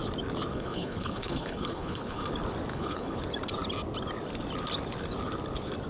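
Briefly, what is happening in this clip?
Steady wind and sea noise with scattered light clicks and taps.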